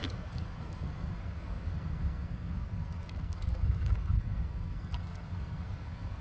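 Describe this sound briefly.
Hands digging and scooping in shallow seawater over a sandy bottom at a mantis shrimp burrow: water sloshing and trickling.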